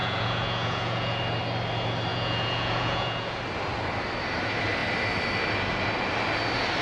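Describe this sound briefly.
Jet airliner engines. First a Boeing 757-200's engines run steadily with a whine on the runway.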